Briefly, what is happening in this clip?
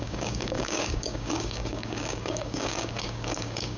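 A person chewing a mouthful of McDonald's food: many small, irregular crunches in quick succession.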